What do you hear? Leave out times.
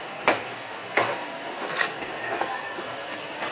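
Express train's passenger coach running over yard trackwork, heard from the open coach doorway: a steady rumble broken by sharp wheel clicks at uneven intervals as the wheels cross rail joints and points.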